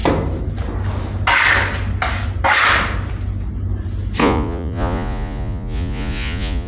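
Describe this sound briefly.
Mason's trowel throwing and spreading cement mortar on a brick wall: about six irregular slaps and scrapes, with quieter scraping between them.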